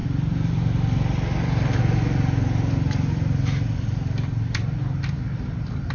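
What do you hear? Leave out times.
A motorcycle engine running steadily throughout, its level swelling and easing a few times. Scattered light metallic clicks and taps of hand tools are heard over it.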